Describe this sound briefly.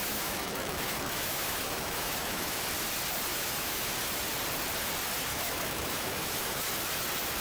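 500cc four-stroke single-cylinder speedway motorcycles racing at full throttle. The sound is a loud, steady, hiss-like din that overloads the camera microphone, so no separate engine notes stand out.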